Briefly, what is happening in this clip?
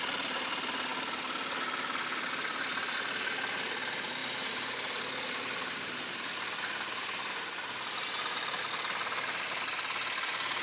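Wood-turning lathe running steadily, a low motor hum under a loud, continuous hissing scrape of a tool cutting the spinning wood.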